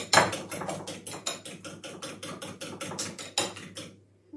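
Eggs being beaten by hand in a small bowl: a rapid, even clicking of the utensil against the bowl, about eight strokes a second, which stops about four seconds in.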